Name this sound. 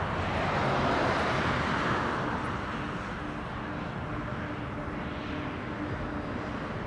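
jet aircraft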